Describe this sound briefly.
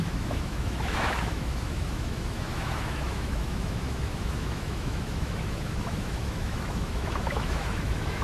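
Stormy wind-and-water ambience.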